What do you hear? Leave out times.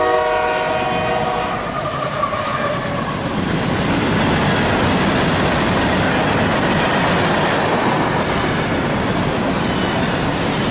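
CSX mixed freight train passing, led by two EMD SD70AC, a GE ES40DC and a GE CW44AC diesel locomotives.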